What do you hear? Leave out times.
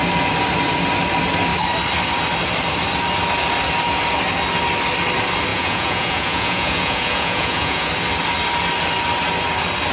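Homemade band sawmill running, its new blade ripping lengthwise through a teak beam over a steady whine.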